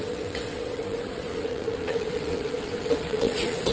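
Steady rush of a high-output gas wok burner with a wok of shredded chicken and vegetables sizzling over it; the metal ladle clinks and scrapes against the wok a few times near the end.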